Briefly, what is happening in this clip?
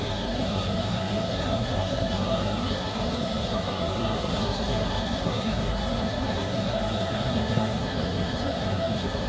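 Powder coating equipment running while the electrostatic gun sprays powder: a steady machine drone with several held hum tones under a rush of moving air.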